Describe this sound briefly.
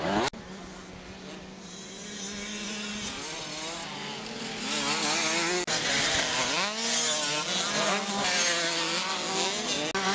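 Youth motocross bikes racing on a dirt track, several small engines revving up and dropping off again and again as they pass.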